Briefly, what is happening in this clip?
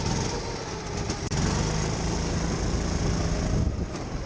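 Racing kart's small engine heard onboard at close range during a lap, its pitch rising as it accelerates out of corners and dropping back when the throttle comes off, over and over.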